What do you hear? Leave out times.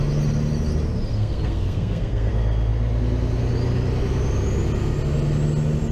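Semi truck's diesel engine heard from inside the cab during a slow, tight turn.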